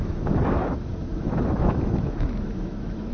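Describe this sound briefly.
Steady wind and road noise from a camera moving along a paved road.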